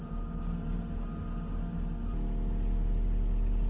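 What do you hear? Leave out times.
Loader's engine running and throttling up in steps.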